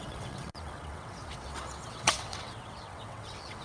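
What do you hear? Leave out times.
Sharp smacks of a wiffle ball in play.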